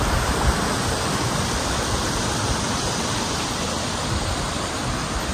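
Kiyotaki River's water rushing, a steady even noise.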